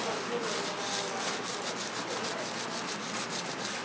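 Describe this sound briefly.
Continuous scraping and rubbing, with scattered sharp clicks throughout.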